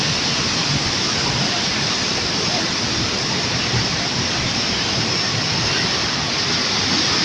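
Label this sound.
ocean waves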